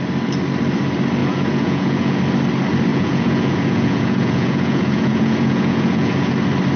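A baseball bat strikes a ball off a batting tee with a sharp crack right at the start and again near the end. Under both, a steady low engine drone runs throughout.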